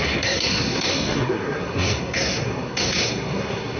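Antique stationary engines running, their exposed valve gear and linkages clicking and clinking in an uneven metallic clatter, two or three sharp ringing clicks a second over a low mechanical rumble.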